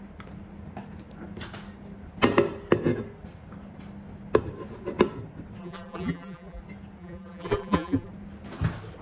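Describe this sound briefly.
Metal dome food covers being set down over plates, clinking and clattering against the dishes in several clusters of sharp knocks, over a low steady hum.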